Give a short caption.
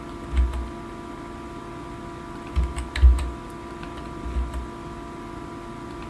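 About six scattered computer keyboard keystrokes and mouse-button clicks, each short with a low thud, over a faint steady electrical hum.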